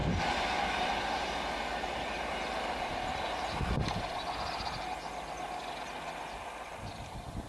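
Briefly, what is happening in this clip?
Class 67 diesel locomotive 67 012 and its coaches passing on the main line.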